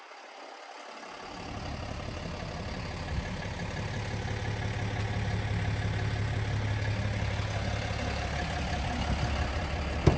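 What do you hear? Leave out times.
A 6.7-litre Cummins turbo-diesel straight-six idling.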